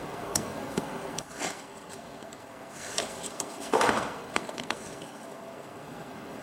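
Hands working inside an open suitcase: the fabric lining rustles and the telescoping handle parts give a few scattered knocks and clicks, the loudest just after three and a half seconds in, over a faint steady hum.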